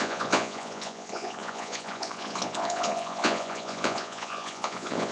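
Wooden spoon stirring a thick soup in a large aluminium pot: wet sloshing with irregular knocks and scrapes of the spoon against the pot.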